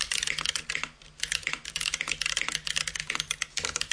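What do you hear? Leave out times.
Fast typing on a KBD8X MKII aluminium keyboard with lubed Drop Holy Panda tactile switches and GMK Coral keycaps, in a case with no sound dampening.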